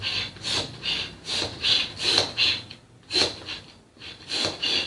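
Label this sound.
balloon pump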